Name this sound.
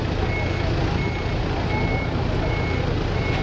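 reversing alarm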